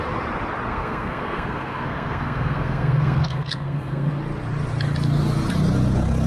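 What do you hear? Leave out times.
Light street traffic.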